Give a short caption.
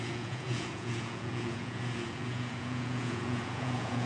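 New Holland FX60 self-propelled forage harvester working under load, picking up and chopping grass silage from the windrow, with the tractor drawing the silage trailer alongside. A steady engine hum and machine noise grow slowly louder as the machines come closer.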